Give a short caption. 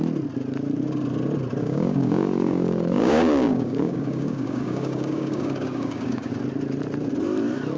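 Off-road dirt bike engine running at low speed while the bike is ridden slowly, its revs rising and falling with the throttle.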